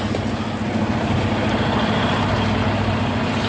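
Semi truck's diesel engine running steadily at low revs, heard from inside the cab while the rig reverses slowly.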